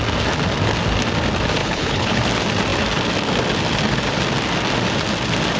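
Torrential rain pelting a car's roof and windshield, heard from inside the moving car as a steady, dense hiss, with the car's running noise underneath.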